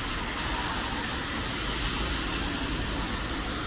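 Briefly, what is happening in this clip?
Steady rain hiss on a city street over a low rumble of a motor vehicle.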